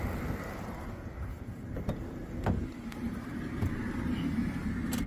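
Lexus LS400's 4.0 V8 idling, with a few light clicks, then switched off near the end, the running noise cutting out suddenly.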